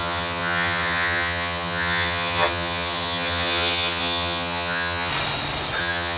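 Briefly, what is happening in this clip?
Home-made sub-micro collective-pitch RC helicopter in flight: a high electric motor and rotor whine that swells and fades as it moves about.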